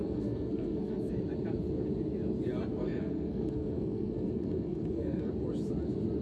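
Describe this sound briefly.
Steady low cabin rumble of an Airbus A320-family airliner taxiing on the ground, its engines at low power, with faint murmur of passengers' voices in the cabin.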